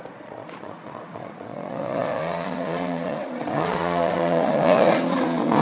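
GasGas TXT Pro 250 trials bike's single-cylinder two-stroke engine revving up and dropping back several times as it climbs a dirt bank. It comes in faint about one and a half seconds in and grows louder as the bike nears and passes.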